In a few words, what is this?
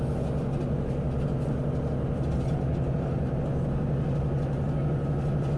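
bus engine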